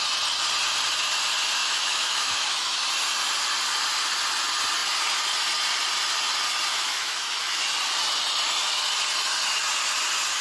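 Makita 9533B 100 V angle grinder running with no load at full speed, a steady high motor whine with fan hiss, easing off near the end as it is switched off. It runs very smoothly.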